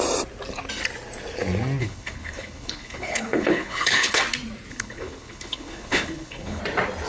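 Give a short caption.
A metal spoon clinking against ceramic bowls, several sharp clinks scattered through.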